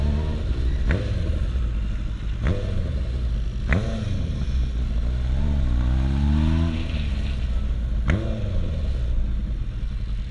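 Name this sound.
motorcycle engine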